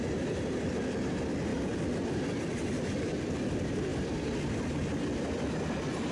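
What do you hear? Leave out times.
Freight cars of a mixed freight train rolling past close by: a steady, loud rumble of steel wheels on the rails.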